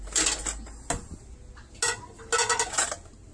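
Dishes knocking and clinking against each other as they are washed by hand: a few scattered sharp clinks, then a quick run of them about two and a half seconds in.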